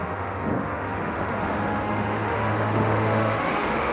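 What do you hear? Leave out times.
Twin-engine jet airliner's engines running loud and steady on the ground, a dense jet noise with low hums that shift in pitch a few times as the engines' power changes.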